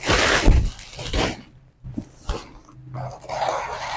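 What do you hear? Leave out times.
A cardboard shipping box and plastic packaging being handled and opened by hand: irregular rustling, crinkling and scraping, with a few sharp knocks.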